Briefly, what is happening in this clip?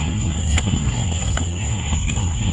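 Raccoon kits paddling and feeling around in shallow water in a plastic kiddie pool, with small splashes and scattered clicks. Behind them is a steady chorus of night insects.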